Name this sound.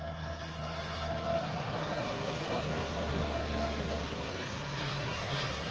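train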